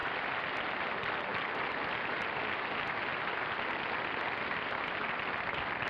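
Studio audience applauding, a steady dense clapping that keeps up evenly throughout.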